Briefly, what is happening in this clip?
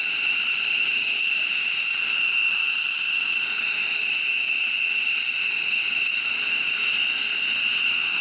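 An F-15J Eagle's twin turbofan jet engines running steadily, with a loud, high-pitched whine.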